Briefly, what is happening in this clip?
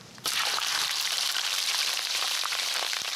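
Boiled pork leg frying in hot oil in a wire basket in a wok.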